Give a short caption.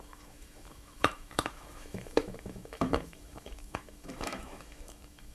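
Small bites of hard edible 'ryzhik' clay being crunched and chewed in the mouth: scattered sharp crunches.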